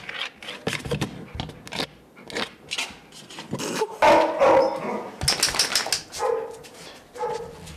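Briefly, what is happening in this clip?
Dogs barking in shelter kennels.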